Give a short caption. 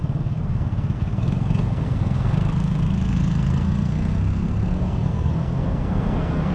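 Motor scooter engine running at riding speed, its note drifting slowly up and down, over steady road and wind noise.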